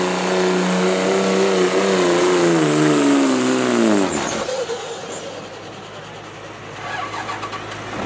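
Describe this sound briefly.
Work-stock turbocharged diesel pickup truck pulling the sled at full throttle.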